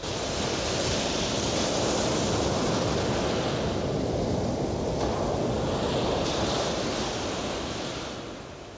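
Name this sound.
ocean waves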